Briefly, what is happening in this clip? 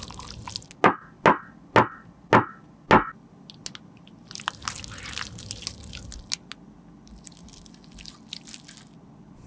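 Handling sounds of a clear plastic lip gloss tube being rinsed and refilled.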